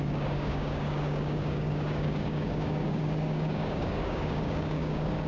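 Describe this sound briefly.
Honda CB1000R's inline-four engine running at a steady, even speed, one constant drone over a rush of wind and road noise.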